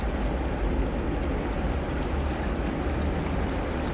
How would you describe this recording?
waltherpark, vogelweide, fm vogel, bird lab mapping waltherpark realities experiment III, soundscapes, wiese, parkfeelin, tyrol, austria, walther, park, vogel, weide, flussgeräusch, fluss, innufer, wellen, autos, motorrad anpruggen, st.